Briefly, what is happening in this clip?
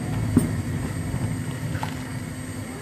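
A big steel pot of milk heating toward the boil for yogurt, giving a steady low rumble. A steel ladle clinks lightly against the pot a few times.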